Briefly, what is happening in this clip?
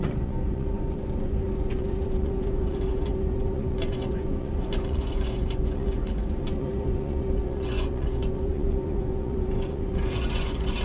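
Party boat's engine running steadily with a constant hum.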